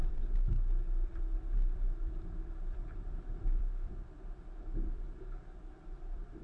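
1999 Subaru Forester's flat-four engine idling, heard from inside the cabin as a steady low rumble, with a few short knocks.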